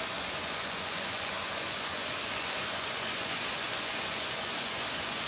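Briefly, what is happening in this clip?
Small gas-turbine jet engine of a home-built jet motorcycle running loudly.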